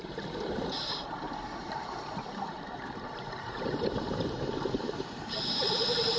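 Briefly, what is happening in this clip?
Scuba diver's regulator breathing heard underwater.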